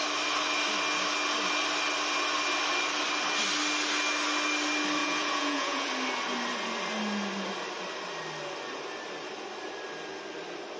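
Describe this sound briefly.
CNC wood turning center milling spiral shapes into two turning wooden blanks with its electric spindle cutters.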